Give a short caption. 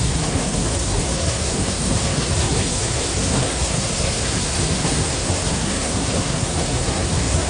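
Steady rushing hiss of a robotic spray-painting booth, with a low hum underneath, as the robot arm sprays paint over a tractor chassis.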